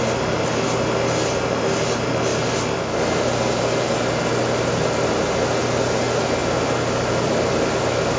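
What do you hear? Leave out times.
Belt grinder running with a knife handle held against the abrasive belt, grinding and shaping the handle material.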